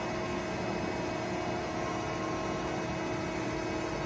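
Steady hum of a CNC press brake's servo-driven hydraulic drive, running evenly with a few steady tones.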